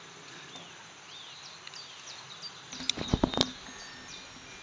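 Birds chirping over a quiet outdoor background, with a quick run of knocks and clicks about three seconds in.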